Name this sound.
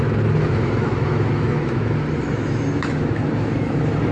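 engine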